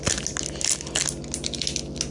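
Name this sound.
foil wrapper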